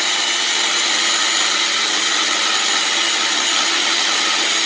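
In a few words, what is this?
diamond chainsaw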